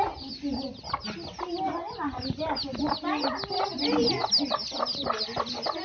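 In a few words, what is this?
chicken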